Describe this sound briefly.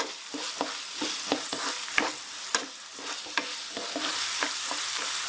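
Diced king oyster mushroom and minced pork sizzling in hot oil in a frying pan while a wooden spatula stirs them, clicking and scraping against the pan many times.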